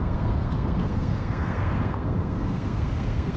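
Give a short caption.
Steady rumble of a car driving.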